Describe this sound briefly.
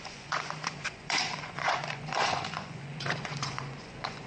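Hands handling hard candy and its plastic packaging.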